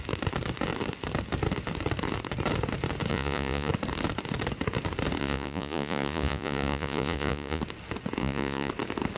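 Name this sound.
fireworks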